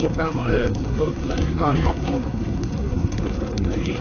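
Indistinct voices of a group of men talking, clearest in the first two seconds, over a steady low rumble.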